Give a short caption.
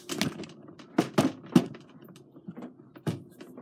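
Clatter and knocks of a white ceramic platter of salmon being carried to a gas stove and set down on its cast-iron grates.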